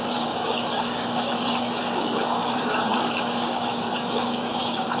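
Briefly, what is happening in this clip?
Steady running water of an aquarium and its hang-on breeder box's water flow, with a low, constant hum underneath.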